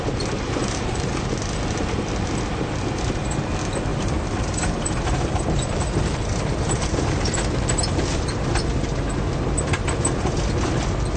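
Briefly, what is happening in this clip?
A vehicle driving slowly over a rough dirt road, heard from inside the cab: steady engine and road rumble with light rattling of loose parts in the cabin.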